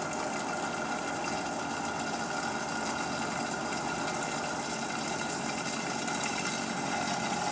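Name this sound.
blender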